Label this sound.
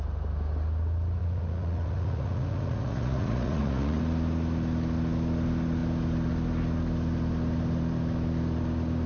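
aircraft engine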